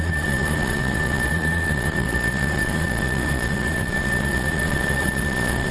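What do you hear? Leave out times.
Helicopter in steady cruise heard from inside the cabin: a constant low rumble with a steady high whine over it.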